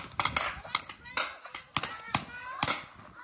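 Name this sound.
paintball marker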